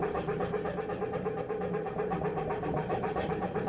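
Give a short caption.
Kromhout 2H3 marine diesel engine running steadily, its exhaust beating out of the boat's stack in a fast, even rhythm.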